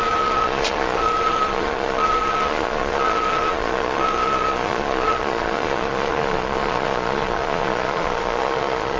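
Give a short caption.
Skid steer engine running steadily.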